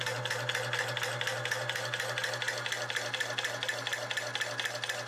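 Homemade high-pressure air compressor running steadily, building pressure against a deadheaded outlet: a fast, even pulse of its piston strokes over a steady motor hum.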